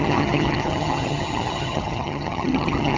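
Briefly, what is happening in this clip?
Scuba regulator breathing recorded underwater: continuous bubbling and gurgling of exhaled air.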